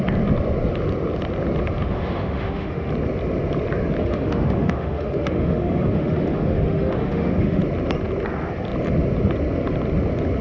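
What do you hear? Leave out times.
Steady roar of a river waterfall and its rapids, a dense low rush with wind buffeting the microphone.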